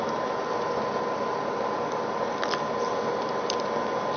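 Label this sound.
plastic parts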